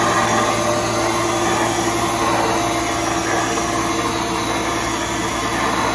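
Tree 425 CNC knee mill running, its spindle turning, with a steady motor hum and whir.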